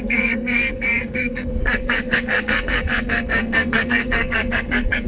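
Duck call blown in a quacking sequence: about six slower, longer quacks, then a fast run of short quacks at about seven a second. A steady low hum runs underneath.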